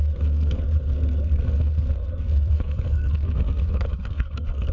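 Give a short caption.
A mountain bike ridden on dirt tracks, heard from a camera mounted on the bike. Heavy wind rumble on the microphone is mixed with tyre noise on the ground, a steady hum and scattered light rattles.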